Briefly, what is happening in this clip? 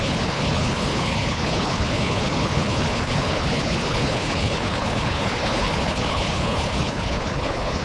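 Steady rushing noise of ocean surf and moving water, heard from a camera held at water level among breaking waves.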